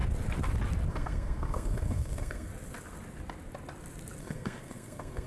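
Wind rumbling on the microphone, with scattered light taps and ticks; the rumble eases about two and a half seconds in.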